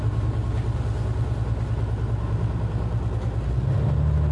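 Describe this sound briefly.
Diesel railcar's engine idling, heard from inside the cab.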